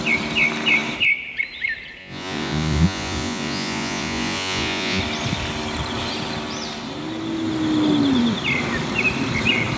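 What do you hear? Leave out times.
Two tabby cats yowling at each other in a territorial standoff.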